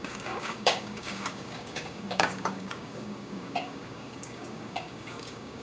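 Sporadic sharp clicks and taps of a metal fork against a plastic takeout container, with small mouth sounds of eating between them. The loudest click comes about a second in.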